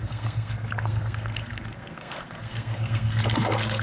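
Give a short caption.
A hooked fish splashing at the water's surface while being fought on rod and line.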